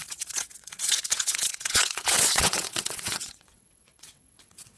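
Foil hockey card pack wrapper being torn open and crinkled, a dense crackling that stops a little past halfway through, followed by faint light ticks of the cards being handled.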